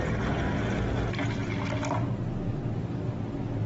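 Thick fresh carrot juice poured into a glass, a faint liquid pouring and filling sound that stops about two seconds in.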